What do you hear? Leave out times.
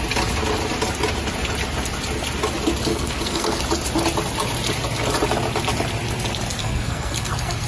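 Outdoor ambience: a steady low hum under faint scattered ticks, with birds calling.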